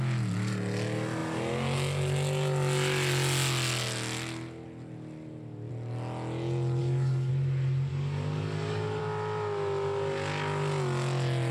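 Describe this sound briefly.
Jet sprint boat's engine running hard, its pitch rising and falling over and over as it works through the course.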